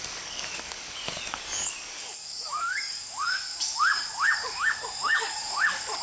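Tropical rainforest ambience. Short falling chirps and light clicks come first. From about two seconds in, an animal calls over a steady high insect drone: a string of short rising-then-falling notes, about two a second.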